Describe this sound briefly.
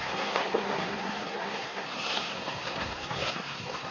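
Dry reeds rustling and crackling, with light splashing in shallow marsh water, as a hunting dog pushes through a flooded reed bed.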